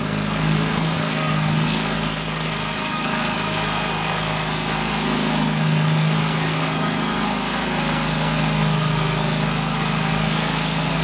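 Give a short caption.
Air Horse aircraft tug's engine running steadily as the tug is driven across the ramp.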